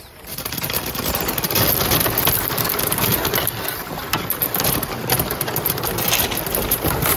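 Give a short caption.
Sea kayaks pushing through thin skim ice: a dense crackling and clicking of ice breaking against the hulls, with paddle strokes in the water.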